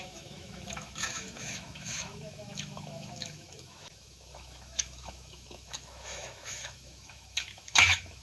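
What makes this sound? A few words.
fork on plate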